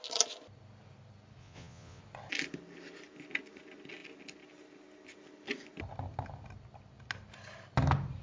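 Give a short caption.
Wooden ice cream sticks clicking and clacking against each other and the tabletop as they are handled and laid out.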